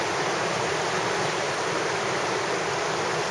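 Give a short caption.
River water rushing steadily over rocks in a shallow riffle.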